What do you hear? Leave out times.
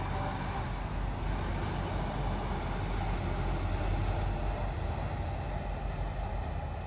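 Diesel tractor-trailer trucks driving past one after another, their engines running steadily as they pull away.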